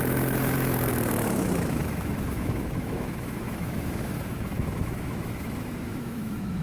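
Paramotor engine at low throttle on landing approach, its note falling and fading about two seconds in as it idles down, with wind rushing over the microphone fading with it. Near the end a brief engine note rises and drops in pitch again.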